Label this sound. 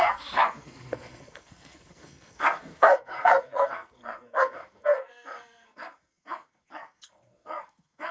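dog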